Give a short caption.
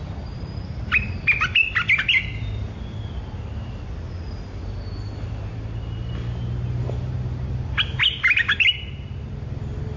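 Olive-winged bulbul singing, as from a caged decoy bird.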